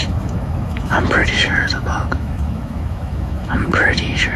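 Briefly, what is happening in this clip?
A man whispering in short phrases, with pauses between them, over a steady low background rumble.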